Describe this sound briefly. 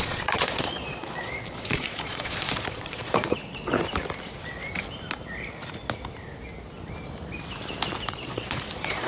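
Footsteps and rustling through wet forest undergrowth: leaves, stems and twigs brushing and crackling, with a few sharp clicks.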